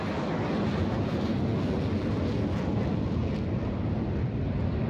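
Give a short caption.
Loud jet engine noise from a formation of five fighter jets flying overhead. The noise deepens as the jets pass and move away.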